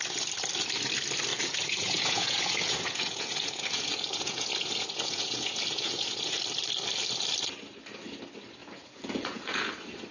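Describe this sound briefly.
Cold tap water pouring from the inlet into the wash tub of an Artel TG-100 FP top-loading washing machine as it fills.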